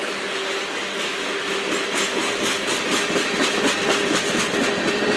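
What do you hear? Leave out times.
Manifest freight train cars (autoracks, boxcars and a tank car) rolling past on steel wheels, clacking steadily over the rail joints.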